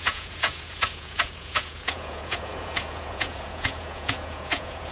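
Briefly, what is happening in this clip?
Long wooden pestle pounding whole spices (coriander seed, black pepper and fennel seed) in a stone mortar, dry-grinding them to powder.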